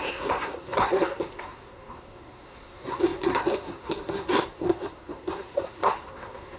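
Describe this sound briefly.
Kitchen knife cutting pieces of trout, with rubbing, scraping and light clattering of the knife and a plastic container. The noises come in several bursts separated by short pauses.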